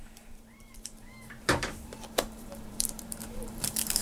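Fingers picking and peeling at the plastic wrapping on a cardboard trading-card box: scattered small crinkles and clicks, sparse at first and coming closer together in the last second or so.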